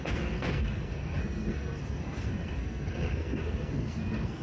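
R68 subway car running on elevated track, heard from inside the car: a steady low rumble of wheels and running gear, with two sharp clicks less than a second in.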